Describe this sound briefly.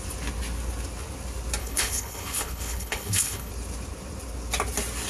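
Metal kitchenware clinking and clattering as a baking sheet of roasted potatoes and Brussels sprouts is handled over the stove, in a handful of sharp clinks.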